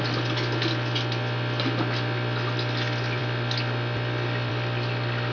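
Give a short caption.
Steady low electrical hum with many overtones, unchanging throughout.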